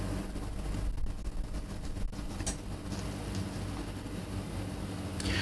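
Outdoor racecourse ambience at the starting stalls: a steady low hum with irregular louder knocks and rustles, then a rising surge of noise near the end as the stall doors spring open and the horses break.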